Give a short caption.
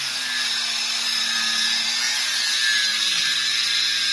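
Angle grinder with an abrasive cut-off disc cutting into the steel of a seized drill chuck. The motor note shifts as it goes under load in several passes.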